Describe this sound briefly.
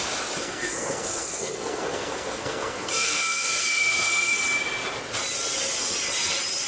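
Loaded coal wagons of a long Babaranjang coal train rolling slowly, a steady grinding rumble of wheels on rail with clatter from the cars.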